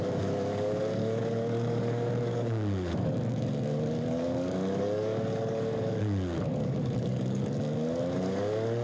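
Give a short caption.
Porsche 996 GT3 race cars' 3.6-litre flat-six engines idling steadily.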